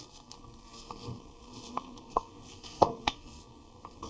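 Light clicks and knocks of a reciprocating saw's plastic housing half being fitted and pressed into place by hand, with a few sharper knocks between two and a half and three and a half seconds in.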